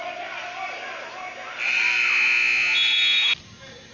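Gym scoreboard buzzer sounding one steady, loud blast of about a second and a half, which cuts off suddenly, after people's voices in the gym.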